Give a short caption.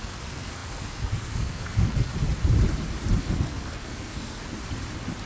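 Heavy rain falling steadily, a constant even hiss.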